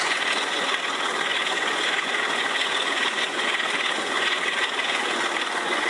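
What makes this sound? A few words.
diesel locomotive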